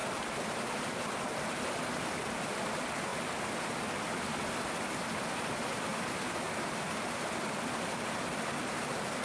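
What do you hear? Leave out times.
Twin mini waterfall splashing over rocks into a shallow pool: a steady, even rush of falling water.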